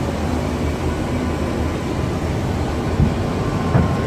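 Steady rushing cabin noise of an Airbus A330 flight deck on approach: airflow and air conditioning over the engines. Two brief low thumps land near the end.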